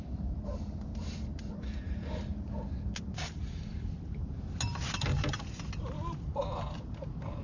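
Handling noise of a fishing rod and spinning reel: scattered clicks and knocks, with a loud rattle of clicks and a thump about four and a half seconds in, over a steady low rumble.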